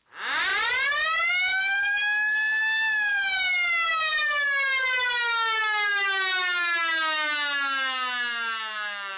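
Small electric motor siren starting up at the press of a push button: a loud wail climbs in pitch for about three seconds, then slowly winds down as the rotor coasts after the button is let go.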